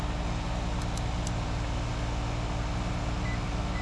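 Carrier heat pump outdoor unit running with a steady low hum, back on with a newly fitted capacitor. A few light ticks about a second in.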